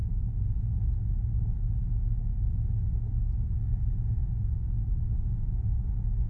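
Steady low rumble of a high-speed train running at speed, heard from inside the passenger car.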